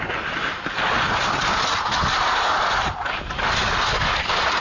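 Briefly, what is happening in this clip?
Skis scraping and chattering over icy, hard-packed snow on a downhill run, a continuous hiss that swells and fades with each turn, with wind buffeting the microphone.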